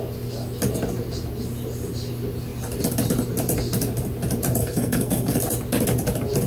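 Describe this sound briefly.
Typing on a laptop keyboard: quick, irregular runs of soft key clicks broken by short pauses.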